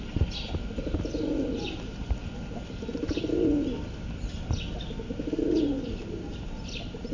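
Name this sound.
pigeon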